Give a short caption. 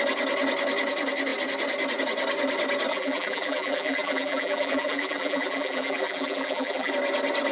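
Diamond whetstone on a Ruixin Pro RX 008 guided sharpener being stroked back and forth along a steak knife's edge: a steady, gritty scraping of steel on diamond plate.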